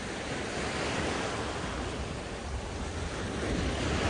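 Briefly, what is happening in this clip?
Sea waves washing onto the beach.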